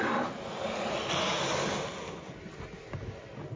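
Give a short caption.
Cardboard box being handled and slid on a tabletop: several scraping, rubbing noises.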